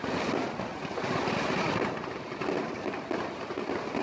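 Fireworks going off in a dense run of bangs and crackling, with several louder reports scattered through it.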